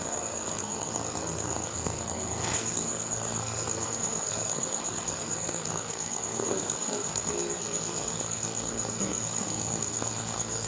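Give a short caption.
A cricket's continuous high-pitched trill, steady throughout.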